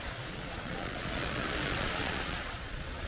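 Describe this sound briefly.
Small waves breaking and washing up a sandy shore.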